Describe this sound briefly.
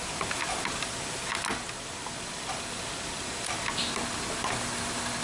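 Scattered small clicks and ticks, irregular rather than rhythmic.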